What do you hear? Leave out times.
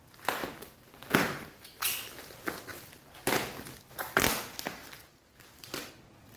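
Black plastic shipping bag crinkling and rustling as it is handled and opened by hand, in irregular strokes of varying loudness.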